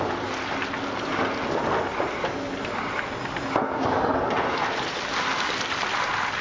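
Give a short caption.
Volvo EC750E excavator and A60H articulated hauler working: heavy machinery running with a continuous clatter of knocks and scraping, and short squeals now and then.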